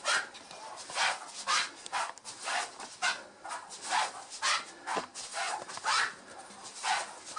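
Quick rhythmic swishing strokes, about two a second, from a person practising judo foot sweeps on a mat in socks.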